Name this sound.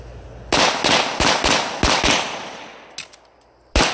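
pistol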